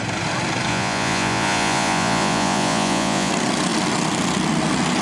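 Several small four-stroke racing kart engines running together as a pack of karts laps the track, a steady engine drone that grows louder about a second in.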